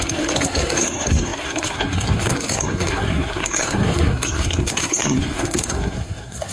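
Mountain bike riding over a rocky dirt singletrack: tyres crunching on loose gravel with frequent rattling clicks from the bike, over a low uneven rumble. The level drops just before the end.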